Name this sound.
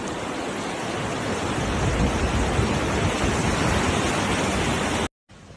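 floodwater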